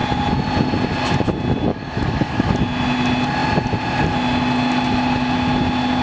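Heavy rotator tow truck's diesel engine running steadily, with a steady hum and whine over a dense rumble.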